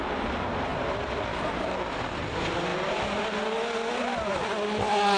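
Rally car engine revving hard as the car climbs towards and past, its pitch rising over the last few seconds and loudest just before the end, then dropping away sharply.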